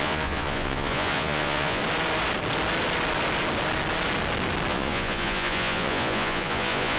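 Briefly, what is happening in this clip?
Snowmobile engine running at speed while being ridden, very loud and steady.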